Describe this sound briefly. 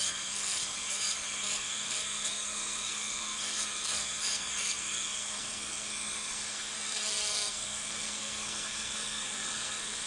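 Handheld rotary tool running steadily with an abrasive point.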